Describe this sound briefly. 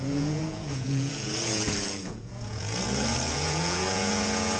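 Compact demolition derby car's engine heard from inside the stripped cabin, revving hard and falling back again and again as the car is driven around the arena.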